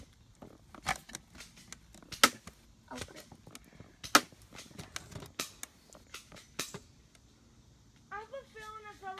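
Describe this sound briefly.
Airsoft gunfire.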